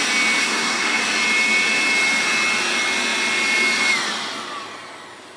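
INGCO AB4018 400 W electric aspirator blower running in suction mode: a steady rush of air with a high motor whine. About three and a half seconds in it is switched off, and the whine falls and the air noise fades as the motor spins down.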